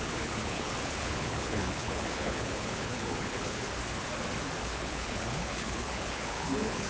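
Steady rain falling, an even hiss. Near the end, two short sharp sounds about half a second apart cut through it.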